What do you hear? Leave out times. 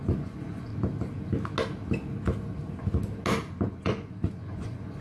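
Metal spoon stirring milk into a mix in a small glass bowl, clinking irregularly against the glass.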